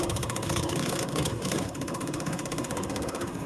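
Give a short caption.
Ford 6610 tractor's four-cylinder diesel engine running steadily under load, driving a PTO rotary bush mower through its gearbox and belts.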